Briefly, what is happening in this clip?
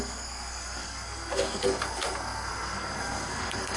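A few sharp clicks from a car's plastic air-intake housing and its metal spring clips being handled, over a steady high-pitched background tone.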